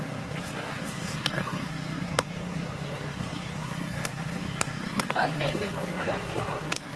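Footbag being kicked: a handful of sharp, separate taps over faint background talk and a steady low hum.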